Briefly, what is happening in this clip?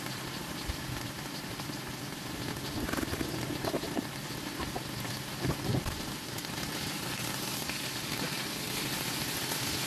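Chicken thighs sizzling as they sear in a hot ridged grill pan, a steady high hiss of frying.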